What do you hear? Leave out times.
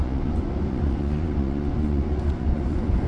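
Interior sound of a Class 156 Super Sprinter diesel multiple unit under way: the steady low rumble of its underfloor diesel engine and wheels running on the rails.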